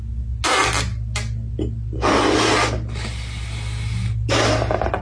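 A person blowing up a small balloon by mouth: about four hard breaths, each a rush of air, with the loudest about a second in and a long one around three to four seconds in.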